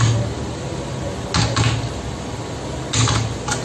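A few faint keystrokes on a computer keyboard as the digits of a six-digit verification code are typed: two clicks near the middle, then a short cluster of three or four near the end.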